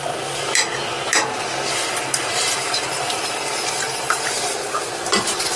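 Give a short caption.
A spoon stirring sauce in a stainless steel pot over a steady hiss.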